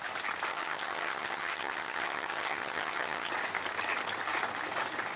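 Large crowd applauding, a steady dense clapping of many hands that cuts off suddenly near the end.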